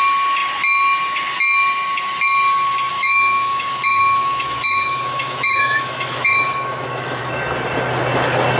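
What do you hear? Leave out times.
Metra bilevel commuter train pulling out of a station.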